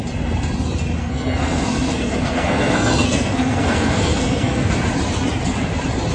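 Union Pacific freight train's double-stack intermodal well cars rolling past over a road crossing: a steady low rumble of steel wheels on rail.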